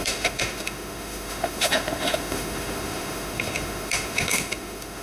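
Small laser-cut MDF pieces clicking and tapping against the model as they are pushed into slots. The clicks are scattered: a few near the start, one about one and a half seconds in, and a cluster around three and a half seconds in.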